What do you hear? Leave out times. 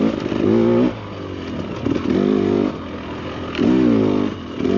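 2024 Husqvarna TE300 Pro's throttle-body-injected two-stroke engine under riding load. It revs up in about five short bursts, the pitch rising and falling with each twist of the throttle, and drops back between them.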